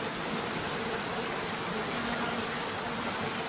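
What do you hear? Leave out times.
Steady rush of a waterfall with a buzzing insect drone and a few short, high rising chirps.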